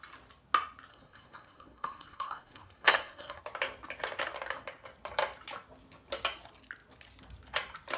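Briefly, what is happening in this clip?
Trixie Flip & Fun plastic dog puzzle toy clattering and scraping on a tile floor as a Staffordshire bull terrier puppy noses and paws at its cups and covers: irregular spells of clicking and rattling with short pauses between.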